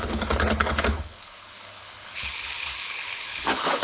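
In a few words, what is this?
frying pan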